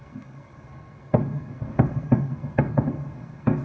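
Distant aerial fireworks shells bursting: a run of about six sharp bangs, starting about one and a half seconds in, over a steady low hum.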